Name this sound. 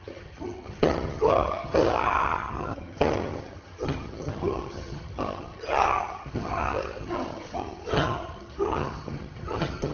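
body falls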